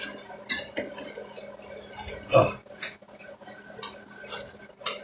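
Scattered metallic clicks and knocks of a wrench and hands working the reverse-threaded arbor nut of a bench grinder to get the wheel off, with one louder knock about two and a half seconds in.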